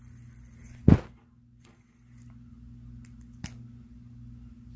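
A single loud, short thump about a second in, then a couple of faint clicks, over a steady low hum.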